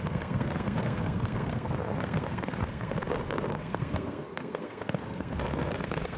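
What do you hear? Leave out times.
Aerial fireworks display: a dense, continuous barrage of overlapping bangs and crackling.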